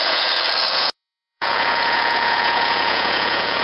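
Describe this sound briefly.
Caterpillar C15 diesel engine of a 2002 Peterbilt 379 idling steadily, heard up close at the open engine bay.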